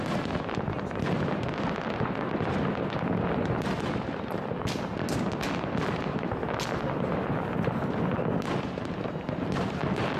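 Fireworks display in full barrage: many aerial shells bursting and crackling at once, a continuous dense run of bangs and crackle with sharp pops on top.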